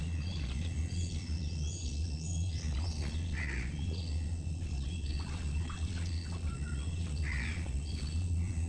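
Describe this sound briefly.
Waterside outdoor ambience.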